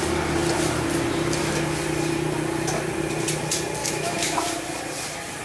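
A steady motor hum that fades away after about four and a half seconds, with a few faint clicks over it.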